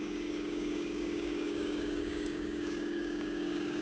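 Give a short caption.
Henglong Walker Bulldog RC tank's simulated engine sound playing from its onboard speaker as it drives, a steady engine-like drone holding one pitch.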